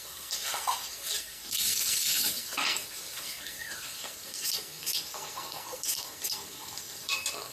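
Red plastic peeler scraping over the flesh of a peeled papaya on a ceramic plate: a run of short wet scrapes and clicks, with a longer scrape about two seconds in.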